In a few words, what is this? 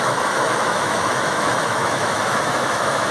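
waterfall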